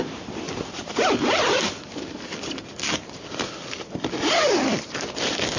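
Tent door zipper being drawn open in two long pulls, with a sharp click between them.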